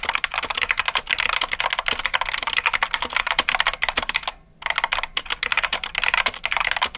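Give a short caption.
Steady fast typing on a Geek GK61 60% keyboard with stock, unmodded Gateron Optical Black linear switches.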